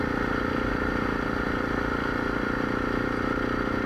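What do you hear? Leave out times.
ATV engine running steadily while riding along a trail.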